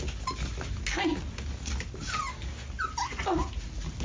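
Puppies whimpering in a handful of short, high calls, some sliding down in pitch, with the loudest about a second in and near the end.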